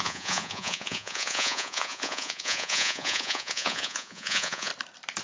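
Silver foil blind-box bag crinkling as it is pulled out of its cardboard box and torn open by hand, a dense run of irregular crackles.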